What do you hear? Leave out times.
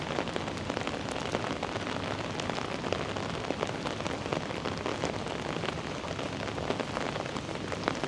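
Heavy rain falling steadily: a continuous hiss dense with the patter of individual drops.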